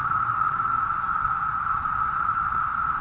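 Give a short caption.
Chorus of Brood V periodical cicadas: a steady, unbroken droning hum that holds one pitch and one level throughout.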